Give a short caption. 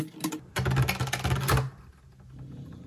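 Two Beyblade Metal Fight spinning tops, L-Drago Destructor and Rock Giraffe, spinning in a plastic stadium and clashing repeatedly: a run of sharp metallic clicks over a steady whir.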